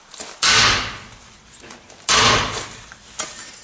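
Two heavy hammer blows on a T-40 tractor's wheel rim, about a second and a half apart, each ringing out for about a second. The tyre is being knocked loose from a rim it has stuck fast to.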